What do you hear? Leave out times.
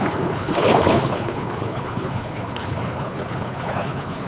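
Caterpillar 320E hydraulic excavator working concrete rubble: the engine runs steadily while the steel bucket scrapes, grinds and knocks broken concrete slabs, in loud bursts a few times.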